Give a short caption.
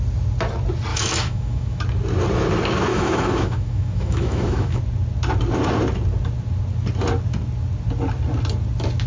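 Plastic LEGO parts clicking and knocking against a wooden tabletop as a girder is set down and train cars are handled.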